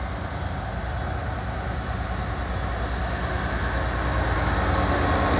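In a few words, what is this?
freight train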